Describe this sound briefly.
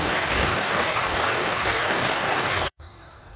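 Small brook running over rocks as it spills out of a stone culvert under a bridge, a steady rush of water.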